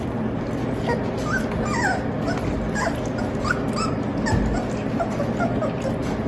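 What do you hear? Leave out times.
Three-week-old Australian Labradoodle puppies whimpering, with many short, high squeaks that rise or fall in pitch, scattered across the whole time. Faint small clicks from the puppies eating mushy food at the pan run underneath.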